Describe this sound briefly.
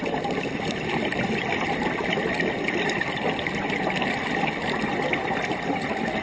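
Muffled underwater noise through a diving camera's housing: a steady rushing, gurgling hiss.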